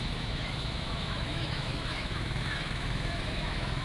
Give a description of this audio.
in the park, Traffic sound, Children's play area